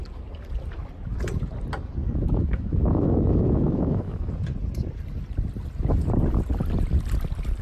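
Wind buffeting the microphone over water washing along the hull of a small sailboat under way, with a louder surge of rushing noise about three seconds in that lasts about a second.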